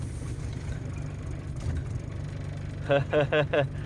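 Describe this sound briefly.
Cold start of a 30-year-old diesel car engine that has stood unused for a year.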